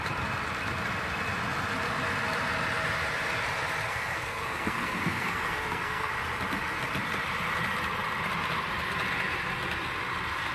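Model train running on the layout: a steady whir of the locomotive's motor and wheels on the track.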